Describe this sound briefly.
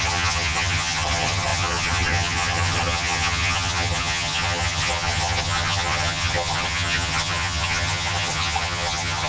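Small garden pond waterfall: a thin sheet of water spilling from a fibreglass top pond over a stone ledge and splashing steadily into the pond below.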